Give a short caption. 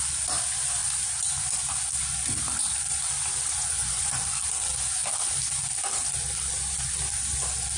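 Potato samosas deep-frying in hot oil: a steady high sizzling hiss with scattered crackles and pops as they cook toward golden.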